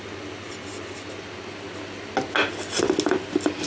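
Clear plastic food-processor bowl being handled: a quick series of sharp clicks and knocks begins about halfway through, after a quiet start.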